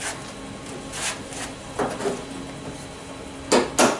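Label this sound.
hammer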